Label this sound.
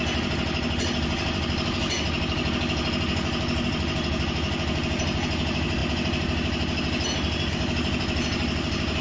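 engine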